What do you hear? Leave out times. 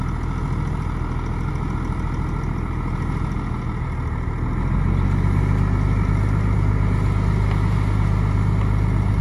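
Heavy earthmoving machine's diesel engine running steadily.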